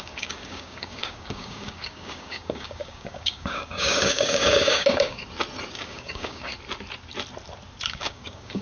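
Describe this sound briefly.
A person eating pho noodle soup: chewing and mouth noises throughout.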